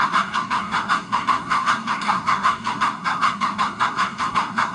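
SoundTraxx Tsunami2 steam sound decoder in a model locomotive, playing a quick, even run of articulated-locomotive exhaust chuffs over a steady low hum. The medium wheel-slip setting lets the front and rear sets of drivers drift in and out of sync, so the chuff pattern shifts.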